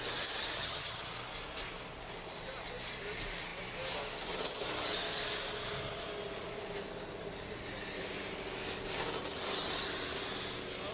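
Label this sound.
RC car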